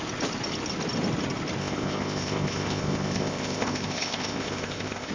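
Machinery running on a fishing boat's deck with a steady, rapid mechanical rattle and hum.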